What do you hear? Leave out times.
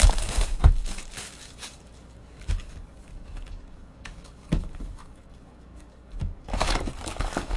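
Cardboard hobby box being opened and foil-wrapped trading card packs handled, crinkling in irregular bursts, with a quieter stretch in between.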